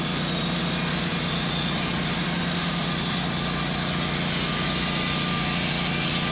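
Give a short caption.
Wood-Mizer portable bandsaw mill running under load, its engine droning steadily while the band blade saws lengthwise through a pine cant. This is a shallow first cut off the top of the cant, made to save one board from the slab.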